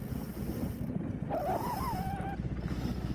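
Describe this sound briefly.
A yacht's headsail being unfurled, the sheet hauled around a cockpit winch.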